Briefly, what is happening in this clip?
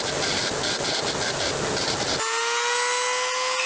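High-speed rotary tool with an abrasive grinding stone grinding a steel hammer head.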